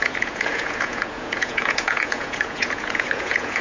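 Maple syrup being stirred with a mixing tool in a small plastic cup: faint, irregular clicking and ticking of the tool on the plastic, several small clicks a second.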